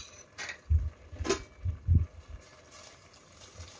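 A few soft low knocks and one sharp click in the first half: kitchen handling noise around a stainless steel stockpot on the stove.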